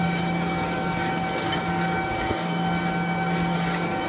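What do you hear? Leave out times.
Steady machinery hum with several constant whining tones, overlaid by the irregular clinking and rattling of a chain hoist's hand chain being pulled.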